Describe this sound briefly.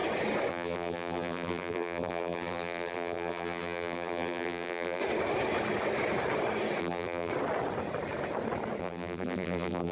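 Long freight train of loaded timber wagons passing close by, its wheels rumbling and clattering over the rail joints.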